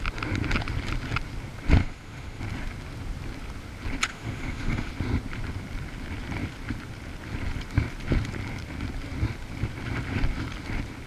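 Wind rumbling on the microphone, with scattered knocks and bumps from the camera moving in the snow.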